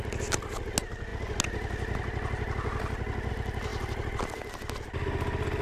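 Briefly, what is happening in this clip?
Suzuki V-Strom 1050's V-twin engine running at low speed as the motorcycle rides slowly over rough, stony ground.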